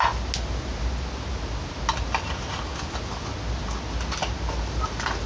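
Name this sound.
compressor relay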